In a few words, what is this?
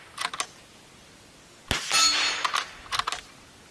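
rifle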